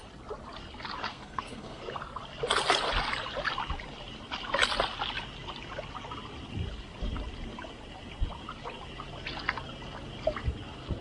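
Small waves lapping and splashing against shoreline rocks, with two louder splashes about two and a half and four and a half seconds in and a few light clicks later on.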